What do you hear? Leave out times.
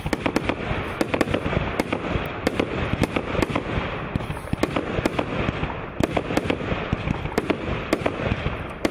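Multi-shot fireworks cake firing continuously: rapid shots and aerial bursts tumbling over one another.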